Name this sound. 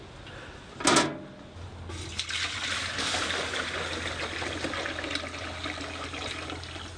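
pouring water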